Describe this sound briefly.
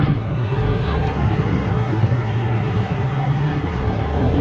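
A motorcycle riding along a city road: its engine running steadily under heavy wind rush on the microphone, with traffic around.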